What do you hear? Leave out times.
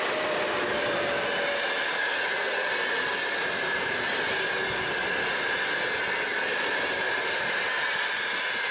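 Ruby-red EP1M electric locomotive and its passenger coaches passing close by.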